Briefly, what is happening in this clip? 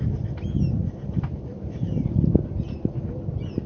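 Outdoor waterside ambience.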